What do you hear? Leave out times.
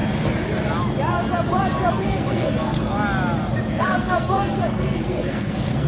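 Steady low hum of an idling vehicle engine, under scattered voices and calls from a crowd in the street.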